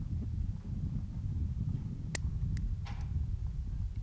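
A sharp click about two and a half seconds in, followed by two lighter clicks, as the folding trigger of a small Belgian .22 Short pocket revolver is worked, over a steady low rumble of wind on the microphone.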